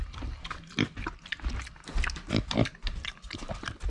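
Micro pig grunting in a quick, uneven series of short grunts, excited at feeding time while its meal is being prepared.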